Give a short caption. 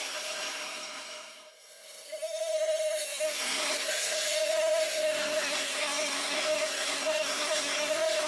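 Vacuum cleaner running with a steady high whine over a rushing of air, its hose nozzle drawn over a cat's fur.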